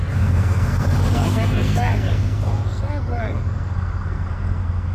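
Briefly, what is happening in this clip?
Road traffic at an intersection, with a steady low rumble throughout.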